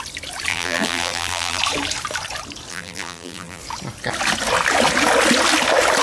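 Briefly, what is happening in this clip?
Water dripping and splashing off a large raw cow stomach as it is lifted out of a shallow stream and dunked back in to rinse it. The dripping is quieter for a while.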